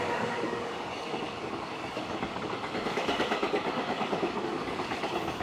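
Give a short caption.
JR Freight EF210 electric locomotive passing at speed with a long train of container flat wagons. A brief pitched tone falls slightly as the locomotive goes by.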